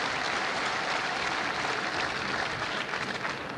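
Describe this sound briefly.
Audience applauding.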